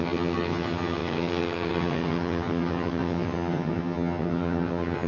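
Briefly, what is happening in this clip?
Steady rushing noise of riding a bicycle through city traffic: wind on the microphone mixed with road and traffic noise.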